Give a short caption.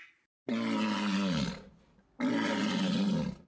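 Animal calls.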